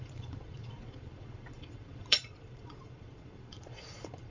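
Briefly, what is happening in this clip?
Close-up chewing of soft noodles with small wet mouth clicks, over a steady low hum.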